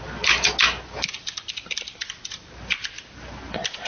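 Computer keyboard typing, faint: three sharper keystrokes about half a second in, then a run of lighter, quicker keystrokes.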